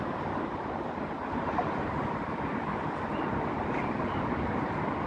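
Steady wash of distant traffic noise, even and unbroken.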